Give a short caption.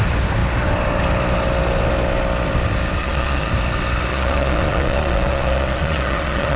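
Wind buffeting the microphone of a camera on a road bike moving at about 30 to 40 km/h, with tyre noise from the asphalt: a loud, steady rush.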